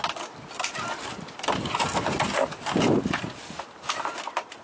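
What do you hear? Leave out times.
Scissors snipping and cutting through a thin plastic milk bottle, with the plastic crackling and crinkling as it is cut and bent. Several dull knocks as the bottle is handled against the table.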